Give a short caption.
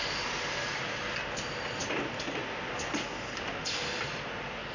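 Automatic screen printing machine running.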